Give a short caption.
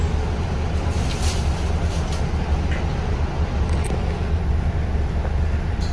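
City bus heard from inside the cabin while driving: a steady low engine and road rumble, with a few faint clicks or rattles.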